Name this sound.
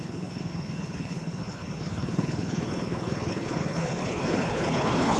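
engine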